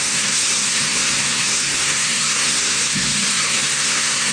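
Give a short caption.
Steam locomotive, BR Stanier 8F No. 48624, hissing steadily and loudly while wreathed in its own steam.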